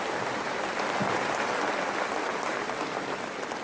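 Concert audience applauding: a dense, steady patter of many hands clapping, easing off a little near the end.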